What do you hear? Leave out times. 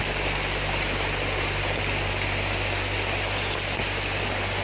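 Steady rain falling, an even hiss of drops, with a low steady hum underneath and a few faint clicks.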